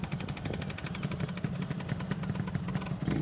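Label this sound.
scooter engine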